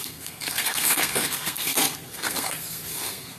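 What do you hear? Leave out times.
Cardboard parcel being unpacked by hand: packing tape torn and crumpled paper wrapping rustled and pulled, in irregular bursts of crinkling and tearing.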